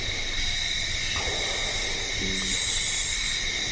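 Night insects keep up a steady, high, unbroken trill. About two and a half seconds in, grass rustles briefly underfoot as the tracker moves along the trail.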